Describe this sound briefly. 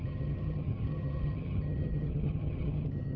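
Wind rushing over the camera microphone in flight, with a paragliding variometer giving a steady run of short high beeps, the tone it sounds while the glider is climbing.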